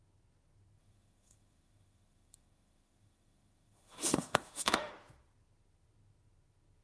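Quick burst of several sharp clicks from laptop keys being tapped, about four seconds in, over a low room hum.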